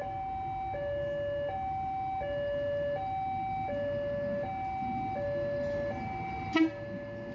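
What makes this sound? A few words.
level crossing alarm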